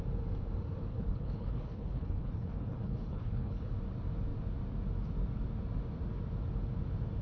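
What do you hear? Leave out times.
Airbus A320-214 cabin noise from a window seat over the wing on approach: a steady low rumble of its CFM56 turbofan engines and rushing airflow, with a faint steady hum.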